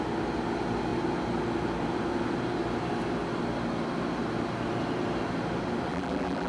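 Steady, even mechanical hum made of several constant tones, like a running machine or ventilation unit in the room.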